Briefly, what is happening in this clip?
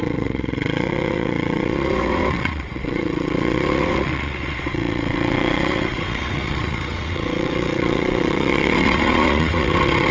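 Sport quad ATV engine being ridden hard on a dirt track.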